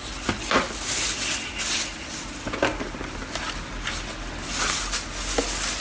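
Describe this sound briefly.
Thin plastic dog waste bags rustling and crinkling as they are handled, with scattered clicks and taps of a hard plastic bag dispenser case.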